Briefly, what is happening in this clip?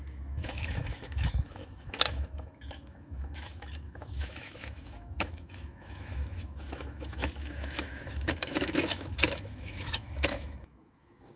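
Scraping, crackling and scattered clicks from a rubber T-rex puppet being handled and moved over dry dirt and grass, over a steady low rumble.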